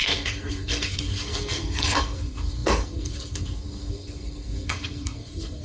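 A small deck of cards being shuffled by hand: soft, scattered sliding and tapping of the cards, with a few sharper clicks, over a faint steady hum.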